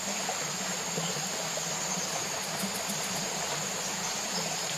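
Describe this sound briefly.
Steady forest ambience: a continuous high-pitched insect drone over an even hiss.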